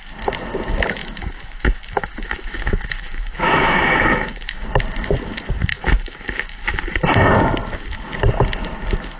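Underwater crackling with scattered sharp clicks, and short hissing, scraping bursts every three to four seconds as a knife is worked into a speared dogtooth tuna's head to kill it.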